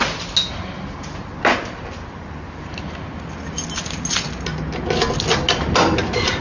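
A bunch of keys jangling and a key working in the cylinder lock of a metal gate, with a string of sharp metallic clicks and knocks. There is a loud knock about one and a half seconds in, and a cluster of jingling and clicks toward the end.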